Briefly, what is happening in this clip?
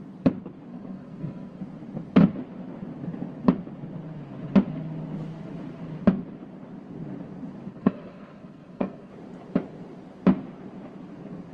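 Aerial firework shells bursting.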